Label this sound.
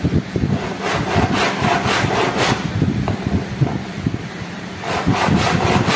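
hand saw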